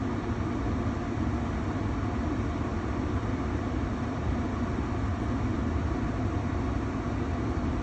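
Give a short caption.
Ford Maverick's cabin heater blower running on full, a steady rush of air from the dash vents.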